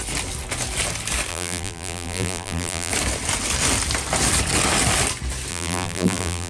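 Crinkling and rustling of things being handled and rummaged through by hand, with one louder short sound about five and a half seconds in.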